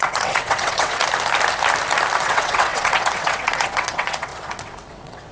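Crowd applauding, a dense patter of many hands clapping that thins out and dies away about five seconds in.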